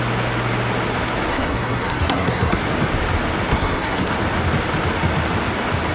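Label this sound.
computer keyboard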